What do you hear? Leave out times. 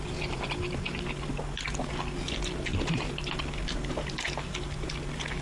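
Close-up eating sounds of grilled chicken being bitten, chewed and pulled apart by hand, with irregular short smacks and clicks throughout. A faint steady low hum runs underneath.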